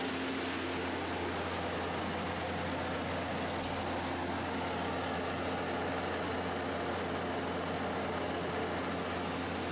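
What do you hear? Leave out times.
Caterpillar/Olympian G60F3 natural gas generator set running steadily at its constant 1800 rpm governed speed. Its Ford WSG-1068 V10 engine gives a continuous hum under an even rush of fan noise.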